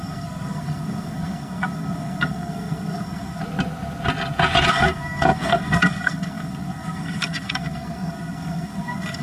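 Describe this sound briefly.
A great tit moving about inside a wooden nest box: scattered taps and scratches of its feet on the wooden floor and walls.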